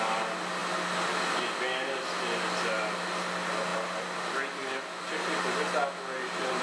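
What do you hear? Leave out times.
A man talking over a steady mechanical hum from boiler-room equipment.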